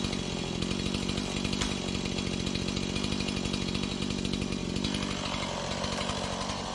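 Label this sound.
chainsaw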